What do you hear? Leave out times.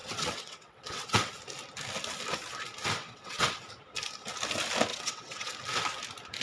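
Clear plastic garment packs crinkling and rustling as they are handled and shifted, with irregular sharp crackles and taps.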